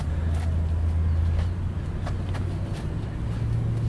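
Low, steady engine drone, its pitch stepping up slightly a little after three seconds in, with a few faint clicks over it.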